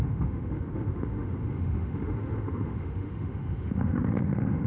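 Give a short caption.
Aerial fireworks bursting over the city.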